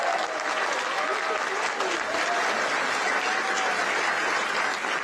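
Large audience applauding: dense, steady clapping with voices calling out among it.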